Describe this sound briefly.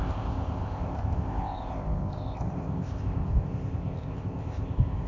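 Steady low rumble of background road traffic, with a few faint knocks.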